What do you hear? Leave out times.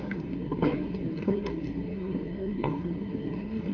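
Wooden spoon stirring a thick vegetable stew in a metal pot, with about six sharp knocks of the spoon against the pot spread through the stirring.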